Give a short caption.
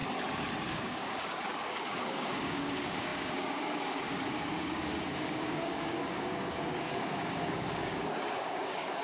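Tracked forestry mulchers running under load: diesel engine and spinning cutter drum grinding through brush, the pitch wavering as the drum bites.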